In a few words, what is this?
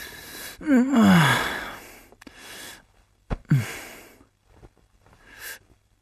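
sigh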